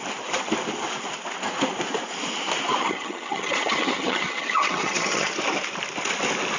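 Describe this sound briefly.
Dogs swimming in an above-ground pool, paddling and splashing water continuously.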